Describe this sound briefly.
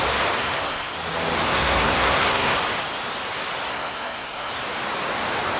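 New Shepard rocket's BE-3 engine firing at liftoff.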